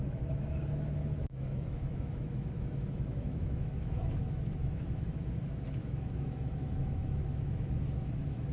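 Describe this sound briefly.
A bus's engine and road noise droning steadily inside the passenger cabin while the bus drives, with a faint rise and fall of engine pitch.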